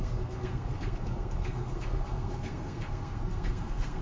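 Low, steady rumble of engine and tyre noise heard inside the cabin of a 2015 Hyundai Sonata while it is being driven.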